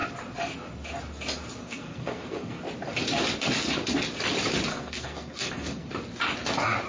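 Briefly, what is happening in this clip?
An English bulldog and a Yorkshire terrier at play, making short high-pitched vocal sounds again and again.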